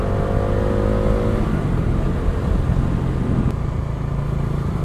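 Bajaj Dominar 400's single-cylinder engine running steadily under the rider, with wind and road noise, as the motorcycle slows from cruising speed; a higher engine tone eases slightly downward and fades about one and a half seconds in.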